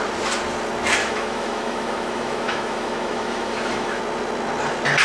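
Heavy refractory-lined steel lid set down onto a homemade steel-barrel foundry furnace, landing with one louder knock and a brief low ring near the end, after a few lighter knocks of handling.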